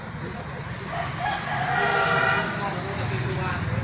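A single drawn-out pitched call lasting about two seconds, over a low steady hum that grows louder near the end.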